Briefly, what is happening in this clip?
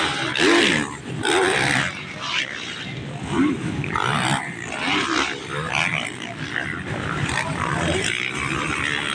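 Motocross dirt bike engines revving and rising and falling in pitch as the bikes race over the jumps, with crowd voices chattering close by.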